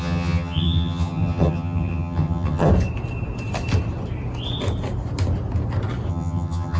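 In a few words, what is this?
bird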